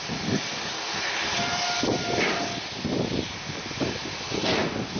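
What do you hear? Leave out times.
Steam locomotive working hard as it pulls away, with steam hissing.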